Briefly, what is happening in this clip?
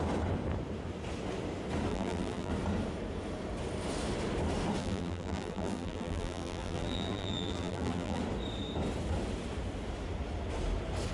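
R46 subway train pulling into the station and braking to a stop: wheels rumble and click over the rail joints, with short high wheel squeals and a falling whine as it slows.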